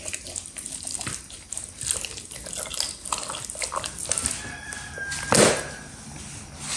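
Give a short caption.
A large knife chopping into a raw whole chicken on a wooden cutting board: faint knocks and handling sounds.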